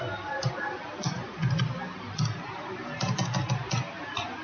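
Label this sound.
computer keyboard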